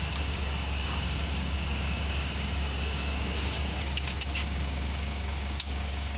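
A steady low mechanical drone, with a few light clicks of hand tools on the engine in the second half.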